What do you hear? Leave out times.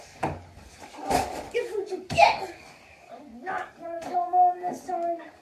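Boys' voices calling out and groaning without clear words.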